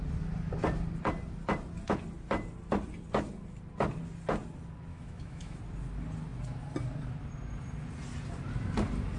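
Cleaver chopping grilled pig head on a thick round chopping block, with sharp knocks at about two a second: nine or so chops, a pause of several seconds, then two more near the end.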